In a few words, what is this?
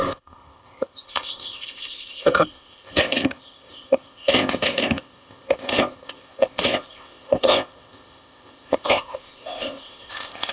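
cat, knife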